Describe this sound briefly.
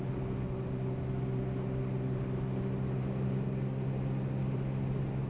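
Jet ski engine running steadily at a constant throttle while the watercraft cruises along, a continuous loud hum.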